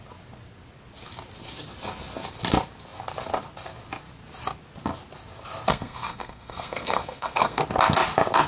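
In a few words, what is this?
paper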